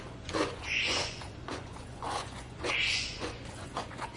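Close-miked chewing and wet mouth sounds of a man eating rice and rendang by hand, with many small clicks and two short hissing sounds about two seconds apart.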